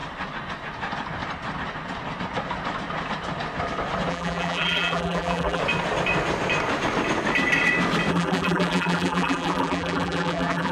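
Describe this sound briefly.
Archive 1950s recording of a steam train on the move, its wheels clicking rhythmically over rail joints.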